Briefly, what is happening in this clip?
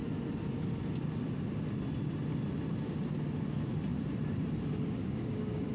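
Cabin noise inside an Airbus A320 descending on approach with flaps extended: a loud, steady roar of airflow and engines with a steady hum.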